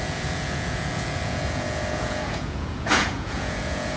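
A steady low background rumble with a faint hum, broken about three seconds in by one short, sharp, noisy burst, the loudest sound here.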